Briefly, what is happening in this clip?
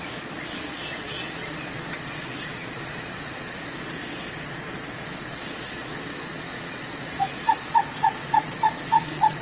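Steady high insect drone.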